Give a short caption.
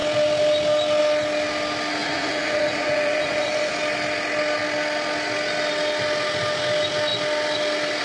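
CNC router spindle running steadily with a constant whine as its bit carves a wooden door panel, over a hiss of wood being cut away.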